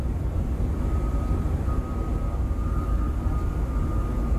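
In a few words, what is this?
vehicle horn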